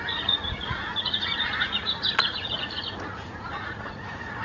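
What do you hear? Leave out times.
A large flock of geese honking in flight overhead, many birds calling at once in a steady chatter.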